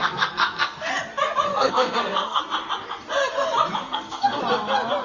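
People laughing at length. It opens with a quick run of giggles, then goes on with looser laughter, and cuts off abruptly at the end.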